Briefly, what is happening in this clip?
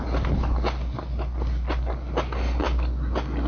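Close-miked chewing of a mouthful of steak and onion: wet mouth clicks and soft crunches at an uneven pace, over a steady low hum.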